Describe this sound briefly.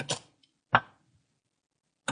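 Hydraulic floor jack being pumped by its handle, faint clicks in a steady rhythm: a light click.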